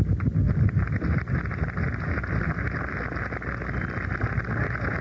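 Audience applauding, a dense steady patter of many hands clapping, with wind noise on the microphone underneath.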